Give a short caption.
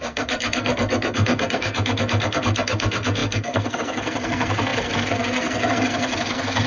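Hand file rasping over the steel of a forged axe head held in a vise, in quick back-and-forth strokes with a few short pauses.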